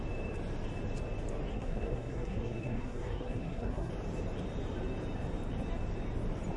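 Railway station concourse ambience: a steady hubbub of indistinct voices over a low rumble, with a faint high tone that comes and goes.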